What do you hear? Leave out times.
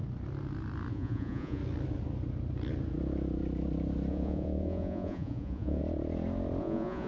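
Motocross bike engine at race pace, heard close up from the rider's position, revving up and down over and over as it accelerates, shifts and backs off, with rough noise from wind and the bumpy ride.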